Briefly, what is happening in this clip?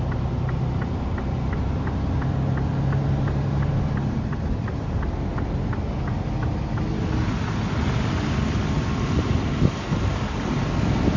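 Inside a lorry cab: the truck's diesel engine running steadily at low speed as it crawls along a rough track, with a steady low drone and a faint regular ticking.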